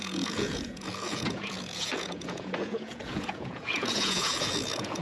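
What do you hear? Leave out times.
Spinning reel being cranked under the load of a hooked blackfin tuna, with repeated mechanical clicking from its gears and handle, over the steady hum of the boat's outboard motors.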